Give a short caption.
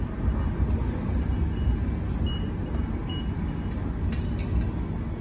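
Steady low rumble of a station ticket hall.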